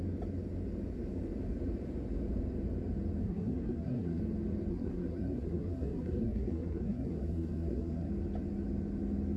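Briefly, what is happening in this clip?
Car driving at a steady pace on a paved road.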